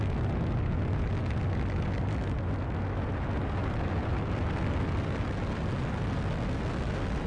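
Falcon 9 first stage, nine Merlin 1D engines, firing in ascent shortly after liftoff: a steady, deep rumble that does not change, the first stage running normally.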